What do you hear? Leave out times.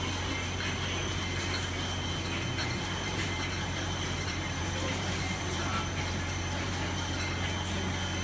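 Mobile wine bottling line running: a steady machine hum with a few thin high whines over it and scattered light clicks of bottles and mechanisms on the conveyor.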